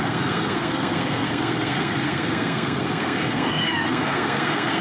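A few faint, short squeaky calls from a young long-tailed macaque about three seconds in, over a steady background rumble and hiss.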